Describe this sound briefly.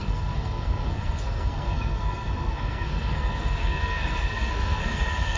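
Norfolk Southern freight train approaching in the distance: a low rumble that grows slowly louder.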